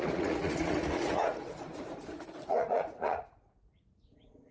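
A dog barks a few short times about three seconds in. Before that, a steady lawnmower engine runs for about the first second and a half.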